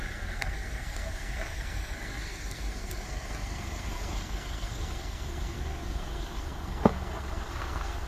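Steady low outdoor rumble with no speech, and one short sharp click about six and a half seconds in.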